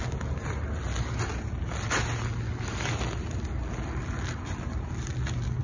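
Gloved hand working through loose potting soil on a plastic tarp: soft crumbling and rustling with scattered crackles, one sharper about two seconds in, over a steady low rumble.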